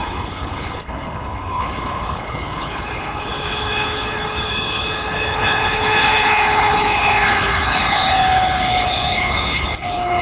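Brushless electric motor and propeller of a radio-controlled model plane whining as it flies past. The pitch jumps up about two and a half seconds in, is loudest midway, then slides steadily down as the plane moves away.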